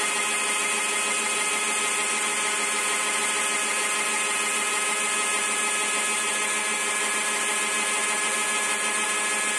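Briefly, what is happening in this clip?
CNC spindle with a 6 mm two-flute helical flat-end mill cutting a rotating wooden blank into a sphere. It makes a steady, even whine of many tones over a hiss of cutting.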